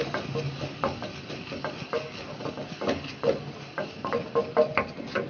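Wooden spatula stirring chicken pieces and curry powder in a stainless steel pot: irregular scrapes and knocks against the pot, some ringing briefly, over a light sizzle of frying.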